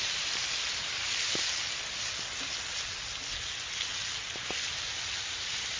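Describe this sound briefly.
Bacon sizzling on a hot griddle over a campfire.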